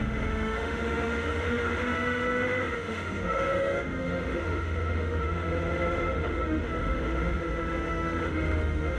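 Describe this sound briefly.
Triumph Dolomite Sprint's 2-litre 16-valve four-cylinder race engine, loud inside the cabin, pulling hard with its pitch climbing through the gears.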